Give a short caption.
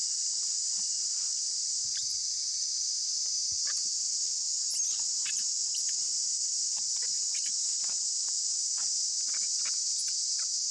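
Steady high-pitched drone of insects.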